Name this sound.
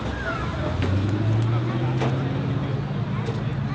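car engine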